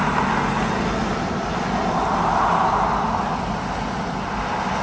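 Steady motor-vehicle noise: a low hum under a rushing sound that swells and fades every couple of seconds.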